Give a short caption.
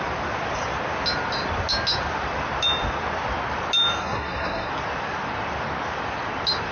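Wind chimes ringing with a dozen or so irregular strikes, each a short bright ring.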